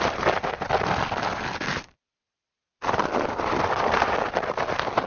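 Sneaker sole sliding over a floor strewn with light grit, a gritty scrape with fine crackles. Two long slides, the first stopping about two seconds in, the second starting about a second later.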